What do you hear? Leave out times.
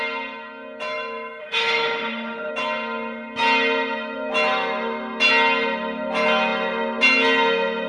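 Several church bells ringing together in a full peal.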